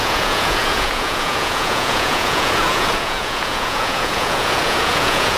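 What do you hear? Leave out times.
Steady rushing and splashing of the large fountain jets at the National World War II Memorial, with faint voices mixed in.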